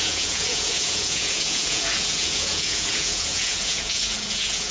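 Heavy rain falling and water splashing and running, a steady rushing noise with a low rumble underneath.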